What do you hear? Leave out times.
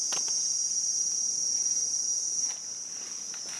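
A steady, high-pitched insect chorus, with a few faint clicks and rustles in dry leaves.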